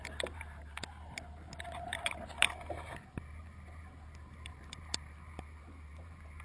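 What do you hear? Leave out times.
Muffled, watery sound from an action camera in its waterproof housing as it sinks on a fishing line into the sea.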